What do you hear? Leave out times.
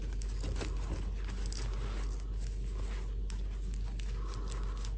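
Hands handling a plastic fashion doll and its fabric dress: scattered rustles, scrapes and small clicks over a steady low hum.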